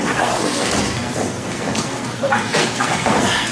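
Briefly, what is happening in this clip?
Irregular knocks and thuds on an arm-wrestling table, from elbows, hands and arms hitting the pads and tabletop, with low voices underneath.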